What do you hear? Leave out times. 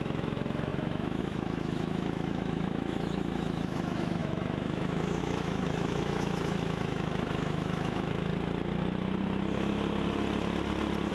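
Go-kart engine running continuously, heard from on board the kart as it laps.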